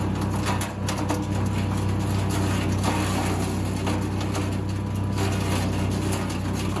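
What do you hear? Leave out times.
Petrol-engined garden wood chipper-shredder running at a steady speed, with a dense crackle of branches being chipped.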